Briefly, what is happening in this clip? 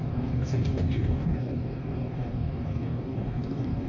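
Steady low rumble with scattered metallic clicks and knocks from a ratchet wrench tightening the bolts of a hydraulic elevator cylinder head.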